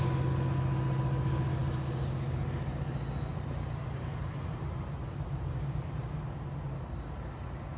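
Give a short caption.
Diesel passenger train pulling out of the station.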